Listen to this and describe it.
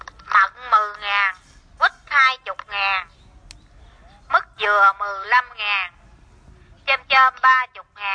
Speech > Solo speech
Woman sell fruit say 'Hồng 10 ngàn, huýt 20 ngàn, mít dừa 15 ngàn, chôm chôm 30 ngàn, xoài Thái 20 ngàn đây'. Record use iPhone 7 Plus smart phone 2025.12.31 08:11
business, female, fruit, sell, viet, voice, woman